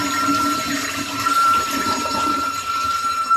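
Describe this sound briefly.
Toilet flushing.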